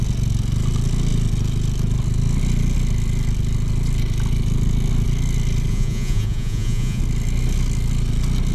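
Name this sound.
motorcycle engine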